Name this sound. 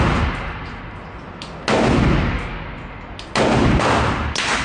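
handgun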